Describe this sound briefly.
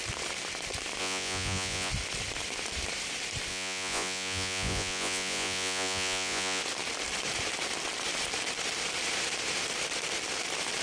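Steady rain falling on a surface, with scattered ticks of single drops.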